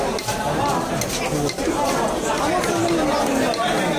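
Overlapping background voices of market chatter, with short scrapes and clicks of a knife scaling a large katla fish.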